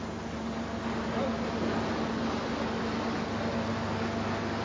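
Steady machine-shop din with a constant low hum, growing slightly louder.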